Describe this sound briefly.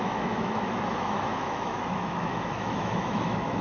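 TER passenger train of Corail reversible coaches with a BB 22200-class electric locomotive running along the line and drawing near.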